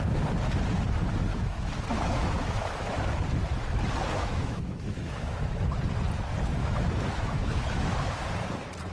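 Wind gusting on the microphone, with small waves washing in surges every couple of seconds. A low steady hum joins near the end.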